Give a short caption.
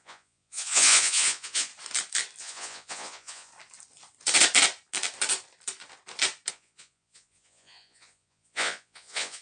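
Brown kraft wrapping paper crinkling and rustling as it is cut and folded around a parcel, in bursts with short pauses between.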